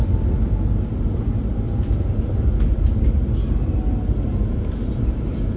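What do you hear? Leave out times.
Cabin running noise of a Pesa EN97 electric multiple unit on the move: a steady low rumble of wheels on the track, with scattered clicks.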